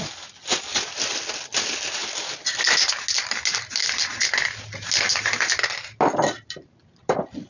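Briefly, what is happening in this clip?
Hands handling plastic on a painting board: irregular rustling and crinkling, with a couple of sharp knocks, as a plastic bowl is pressed down and a plastic bag is crumpled.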